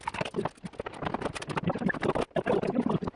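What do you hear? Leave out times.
Plastic front bumper cover and fender of a 2006 Subaru Impreza being handled and pushed into place: a dense run of knocks, clicks and rattles of plastic and sheet metal.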